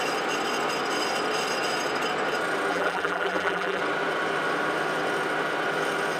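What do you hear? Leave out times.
Metal lathe turning a steel conveyor roller while the cutting tool shapes it convex: a steady whir with ringing tones.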